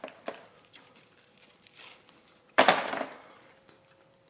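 Handling noise: two light clicks near the start, then a short, louder scraping rustle about three seconds in.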